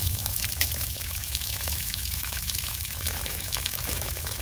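Water draining from bullet-holed plastic gallon jugs, trickling and dripping onto dry dirt, with scattered drip ticks over a low wind rumble on the microphone.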